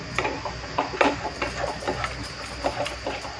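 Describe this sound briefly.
Wooden spatula stirring a thick masala gravy in a steel pot, scraping and knocking against the pot in irregular clicks.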